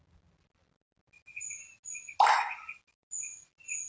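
A single sudden short sound about halfway through, dying away within half a second, over faint, repeated high chirps at two pitches.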